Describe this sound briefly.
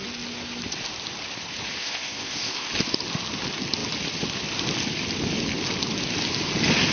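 Skis or a snowboard sliding and scraping over snow while descending, a steady rushing hiss that grows louder as speed builds.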